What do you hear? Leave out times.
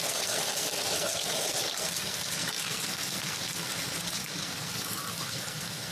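Battered king tiger prawns deep-frying in hot oil, a steady sizzle and crackle.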